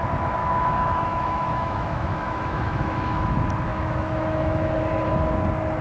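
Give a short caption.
A consist of four Southern Pacific diesel locomotives working a freight up the grade, a steady low rumble with a steady whine over it.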